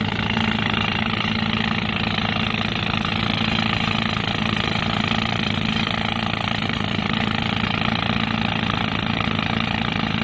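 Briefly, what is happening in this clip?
Pneumatic rock drill hammering steadily as it bores a blast hole into hard stone, over the steady running of the tractor engine that drives its air compressor.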